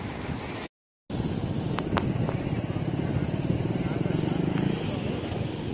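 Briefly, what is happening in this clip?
Floodwater rushing through a breach in a concrete-lined irrigation canal: a loud, steady rushing noise with wind buffeting the microphone, broken by a moment of silence at a cut.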